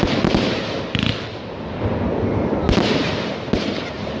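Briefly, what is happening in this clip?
A fireworks display with aerial shells bursting in quick succession: sharp bangs with crackling between them.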